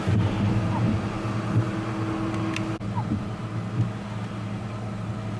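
A vehicle engine running with a steady low hum, with a few dull thumps.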